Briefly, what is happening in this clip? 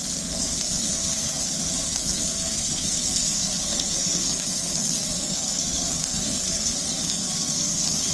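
Beef rolls frying in melted butter and oil in a cast-iron pan.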